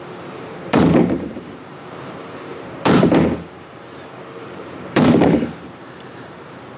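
Sledgehammer striking a 28-gallon cross-linked polyethylene hydraulic tank: three heavy blows about two seconds apart, each a thud that rings out briefly.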